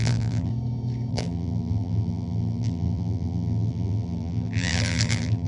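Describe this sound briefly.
Roborock Saros Z70 robot vacuum folding its robotic arm down into the top hatch.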